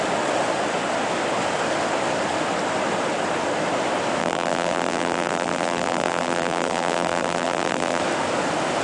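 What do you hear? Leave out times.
Whitewater rapids on a river, a steady, unbroken rush of water.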